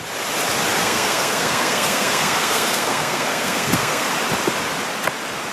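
Steady rushing of running water from a mountain stream, fading in at the start. A few light footsteps on the leaf-strewn trail come in the second half.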